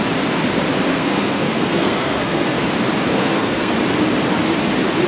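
Waterfall inside a cave, rushing water making a steady, even noise.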